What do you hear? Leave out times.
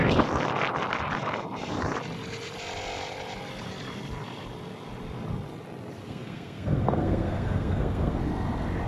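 Motorcycle engine running under way, with wind rushing over the microphone.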